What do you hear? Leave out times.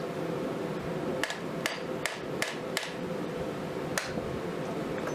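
Hand hammer striking red-hot steel on an anvil, forging an old crescent wrench into a knife blade.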